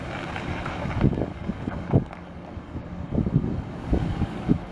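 Suzuki mini truck's F6A three-cylinder gas engine running with a steady low hum, while wind buffets the microphone in sharp gusts several times.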